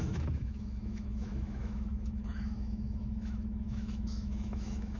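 An engine idling steadily with a low, even hum, with a brief thud just at the start.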